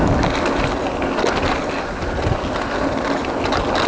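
An e-bike rolling along a gravel-and-sand fire road: tyres crunching steadily with small rattles and clicks from the bike, and a louder rattle just after four seconds in as it crosses a rougher, rocky patch.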